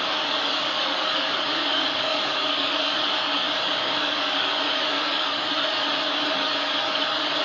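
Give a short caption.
Epilog Mini 24 35-watt CO2 laser cutter running while it cuts 3 mm wood: a steady whirring air noise from its fans and motors, with a constant hum underneath.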